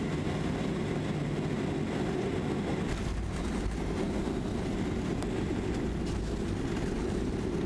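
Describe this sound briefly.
Cabin noise inside a Boeing 737-500 on final approach: a steady, loud rumble of engines and airflow.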